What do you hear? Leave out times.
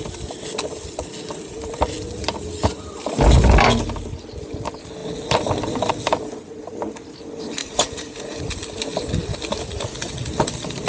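G-Board self-balancing hoverboard rolling over paving slabs.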